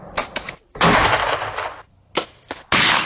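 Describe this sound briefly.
A rapid series of about a dozen gunshots, each ringing out and fading.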